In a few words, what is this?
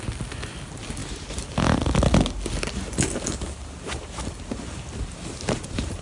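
handling noise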